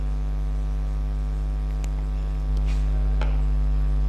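Steady electrical mains hum, with a few faint squeaks and taps of a marker writing on a whiteboard.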